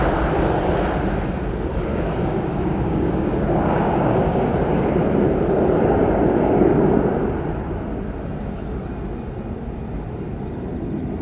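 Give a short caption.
Boeing 737-400's CFM56 turbofan engines climbing away after takeoff.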